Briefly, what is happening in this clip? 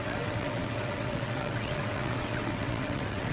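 Steady hum and air-handling noise of circuit-board assembly machinery.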